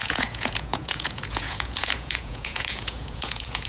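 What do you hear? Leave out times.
Plastic chocolate-bar wrappers crinkling and tearing open as they are handled.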